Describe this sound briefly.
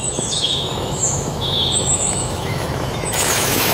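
Several wild birds calling.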